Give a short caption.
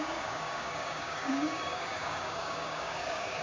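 Handheld hair dryer running steadily, blowing air in an even, unbroken hiss.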